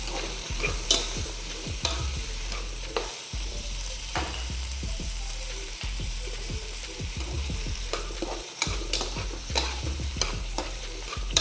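Metal ladle stirring chopped vegetables (shallots, beans, carrot) sautéing in oil in a pot, with a steady sizzle and irregular clicks and scrapes of the ladle against the pot.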